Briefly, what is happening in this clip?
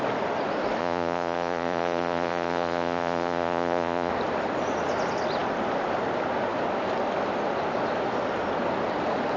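Swift, high-running river flowing: a steady, even rush of water.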